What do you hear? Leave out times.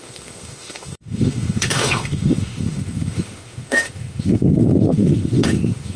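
A metal spatula stirring and scraping pork belly and onions around a steel wok, with several sharp clinks of the spatula against the pan, over light sizzling.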